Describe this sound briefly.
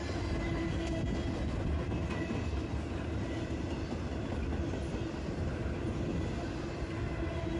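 Double-stack intermodal freight train's container well cars rolling past at track speed: a steady, loud rumble and clatter of steel wheels on rail, with a few sharp knocks.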